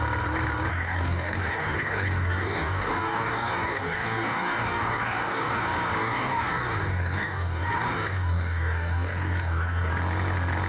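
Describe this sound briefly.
On-board sound of a dirt-track sprint car's V8 engine running hard at speed.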